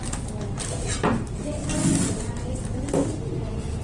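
A metal spoon clinking against a stainless steel bowl while scooping thick mango-cream mixture: three faint sharp clinks, the last the loudest.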